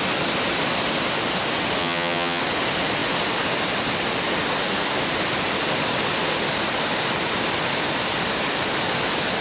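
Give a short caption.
Sirithan Waterfall's water falling and splashing onto rocks: a steady, loud rush of white noise.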